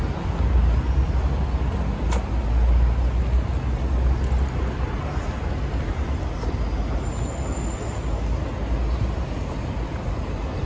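Steady city street ambience: road traffic noise with a fluctuating low rumble, and a brief thin high squeal about seven and a half seconds in.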